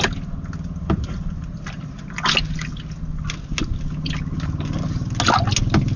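Water dripping and splashing in scattered short bursts over a low steady hum, with a sharp knock at the start and another about five seconds in.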